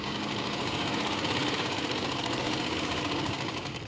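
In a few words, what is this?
sewing machine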